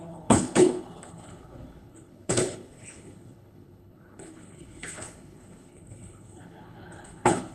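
A part-filled plastic water bottle knocking on a hard tiled floor in a failed bottle flip, ending up on its side. The sharp knocks are scattered: two close together near the start, one about two and a half seconds in, a fainter one about five seconds in, and another close pair near the end.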